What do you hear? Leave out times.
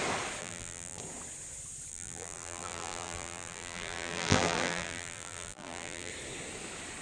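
Small waves washing up on a sandy beach.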